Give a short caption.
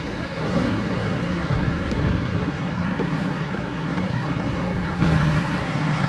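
A gill-net fishing skiff's engine running steadily.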